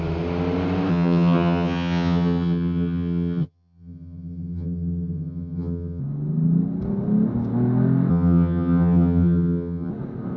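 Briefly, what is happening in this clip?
1967 Austin-Healey 3000 Mark III's three-litre straight-six accelerating, its pitch rising through the revs.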